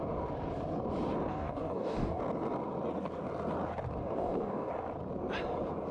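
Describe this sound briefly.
Skateboard wheels rolling continuously over an asphalt pump track: a rough rolling rumble with a steady whine through it, swelling and easing in waves as the board pumps over the humps and through the banked turns, with scattered clicks and knocks from the board.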